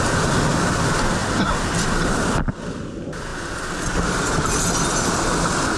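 Loud, steady rush of a mountain stream's cascading water. About two and a half seconds in, the hiss is briefly muffled for around half a second.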